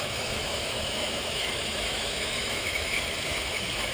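Many battery-powered Plarail toy trains running together on plastic track: a steady, even noise with no separate clicks or knocks.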